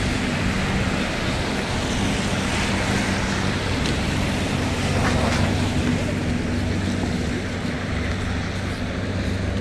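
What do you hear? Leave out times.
Street traffic on a snow-covered road: cars passing with a steady hiss of tyres on wet snow and a low engine hum.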